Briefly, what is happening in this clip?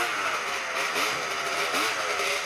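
Ski-Doo snowmobile's two-stroke engine warming up, its throttle blipped over and over so that the revs rise and fall back each time.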